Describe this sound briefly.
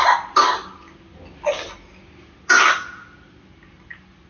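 Coughing from someone who is sick.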